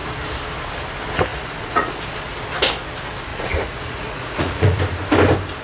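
Paper handling as the pages of a small guidebook are turned: a few separate crisp rustles and taps, with a busier patch of rustling about four and a half seconds in, over a steady background hiss.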